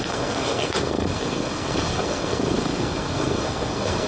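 Domestic cat purring faintly, with one sharp click about a second in and some soft rustling.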